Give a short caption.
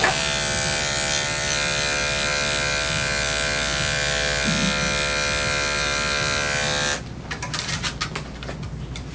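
Corded electric dog clippers with a #10 blade running steadily while shaving a matted coat down short.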